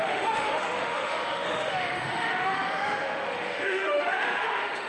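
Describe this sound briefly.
Basketball being dribbled on a hardwood gym floor amid continuous shouting and chatter from players and spectators, echoing in a large gymnasium.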